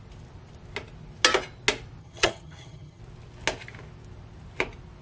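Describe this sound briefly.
Metal spoon clinking and scraping against a stainless steel mess-kit pot while breaking up clumps of cooked rice: about eight sharp, irregular clicks.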